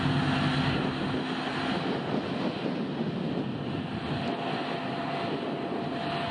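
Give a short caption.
Claas Lexion 670 combine harvester working at close range: engine and threshing machinery running in a steady drone while it cuts barley and unloads grain from its auger into a tipper trailer, with the lorry alongside also running.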